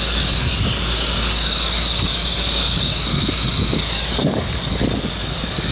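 Compressed air rushing out from a rubber ship-launching airbag under a barge hull, a loud steady hiss with a wavering whistle in it. The hiss drops away abruptly about two-thirds through, leaving low irregular thumps.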